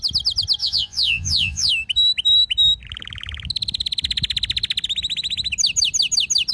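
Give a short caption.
Domestic canary singing.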